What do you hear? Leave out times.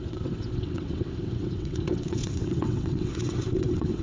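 Pieces of beef fat set one at a time into a hot kazan, each landing with a sharp tap. Under the taps runs a low, steady crackling sizzle as the fat starts to render.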